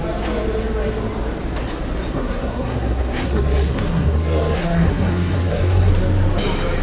arrival at the ferry terminal, passage ambience, Mgarr, Gozo
(SD702, DPA4060)
Triq Ix Xatt, Mgarr, Malta, 4 April 2017